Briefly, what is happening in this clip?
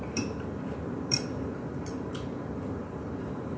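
A person eating noodles and lettuce: chewing and crunchy bites, with a few short sharp clicks scattered through, over a steady low background hum.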